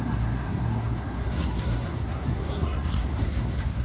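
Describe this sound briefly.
Small short-haired dog's sounds.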